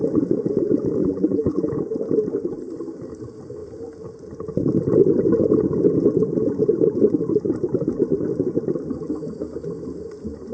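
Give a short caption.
A scuba diver's exhaled bubbles rushing and crackling out of the regulator, recorded underwater.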